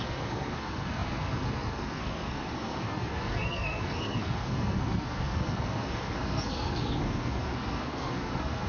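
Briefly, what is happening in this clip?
Mark VII ChoiceWash XT rollover car wash running: a steady rush of water spray and machinery. Birds chirp now and then.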